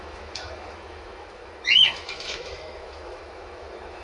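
Budgerigar giving one loud, short call about halfway through, followed by a brief burst of softer chatter from the feeding flock.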